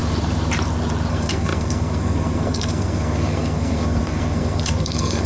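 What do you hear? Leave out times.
Close-miked chewing and lip smacking of people eating smoked fish and rice with their fingers, with scattered small clicks, over a steady low hum.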